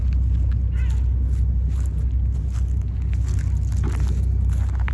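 Cat crunching dry kibble from a plastic tub: quick irregular clicks of chewing, over a steady low background rumble. A short meow comes about a second in.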